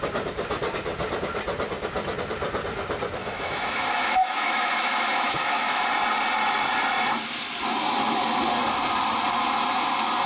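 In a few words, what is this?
steam locomotive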